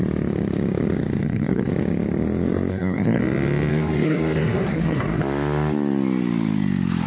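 Bajaj Pulsar motorcycle engine held at high revs while the rear wheel spins in loose dirt, its pitch climbing. About five seconds in, a motorcycle passes close by with its engine note falling.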